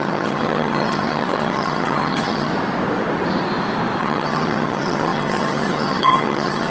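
Steady outdoor background noise, with one short, high ringing clink a little over five and a half seconds in.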